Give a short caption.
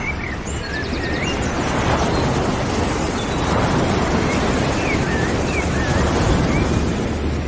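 Background nature ambience.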